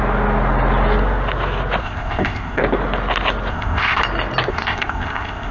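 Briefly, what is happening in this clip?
Truck engine running steadily under the loader crane.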